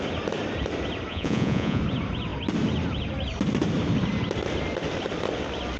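Aerial fireworks display going off: sharp bangs from shells bursting about a second and a half, two and a half, three and a half and five and a half seconds in, over a continuous crackling haze.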